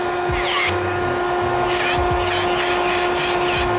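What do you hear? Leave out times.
Electric nail file with a ceramic bit grinding down a gel-and-acrylic nail to remove bulk: repeated short rasping passes over a steady motor whine.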